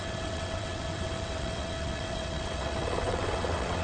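Steady helicopter engine and rotor noise: a low pulsing rumble under hiss and a constant hum, with a brief swell of rushing noise about three seconds in.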